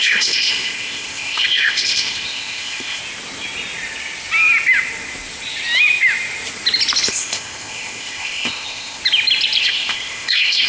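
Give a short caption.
Small birds calling through the whole stretch: short chirps, rising and falling whistled notes and quick rattling trills, one after another.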